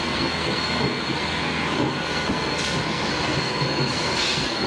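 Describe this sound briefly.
Steady roar and hiss of a 2-8-0 steam locomotive standing under steam while the electric turntable carrying it turns, with a thin high whine throughout.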